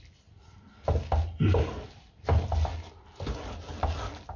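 A spoon stirring and scraping sweet coloured rice (zarda) in a pan, in about four rough strokes roughly a second apart after a quiet first second. The spoon works the bottom of the pan to check that the rice has not stuck.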